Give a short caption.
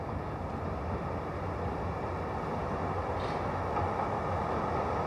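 DÜWAG Type M articulated tram running on street track. The rolling noise of its wheels on the rails grows steadily louder as it approaches and passes close by.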